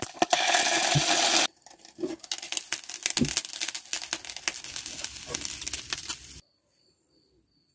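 Hot oil sizzling and crackling in a frying pan as an egg fries. A loud hiss about half a second in cuts off suddenly, then crackling and popping runs on until it stops abruptly near the end.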